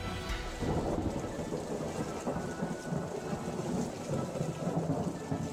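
Thunderstorm: steady heavy rain with low thunder rumbling and swelling again about a second in.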